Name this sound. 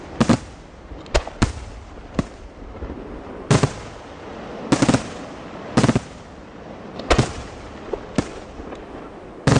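fireworks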